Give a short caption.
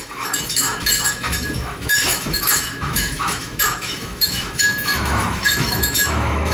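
Dogs scuffling in a game of tug, with scattered clicks and jingles from claws on a tile floor and collar tags.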